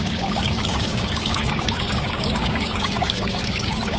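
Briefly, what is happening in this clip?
Water pouring steadily in a thin stream from two small spouts on a toy tractor's water tank onto wet sand.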